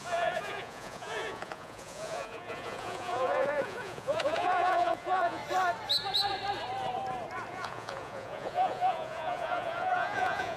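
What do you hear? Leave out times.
Players' shouts and calls carrying across a field hockey pitch during play.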